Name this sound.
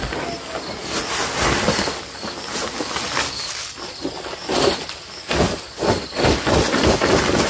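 hand tool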